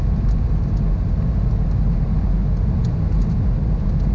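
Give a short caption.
Steady cabin noise inside an Airbus A320-211 on final approach: the low, even roar of airflow and its CFM56-5A engines, heard from a window seat over the wing.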